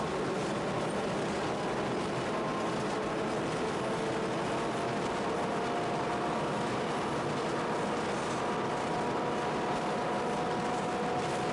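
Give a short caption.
Alco WDM3A diesel locomotive heard from inside its cab while running: a steady, loud drone of engine and rail noise.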